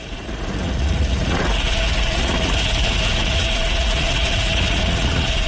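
Wind rush and propeller-engine noise of a small jump plane with its door open in flight, steady and loud, with a thin steady whistling tone running through it. The noise drops abruptly just after the start and builds back up over a second or so.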